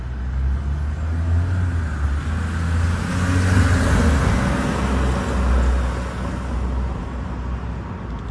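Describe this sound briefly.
A road vehicle passing by.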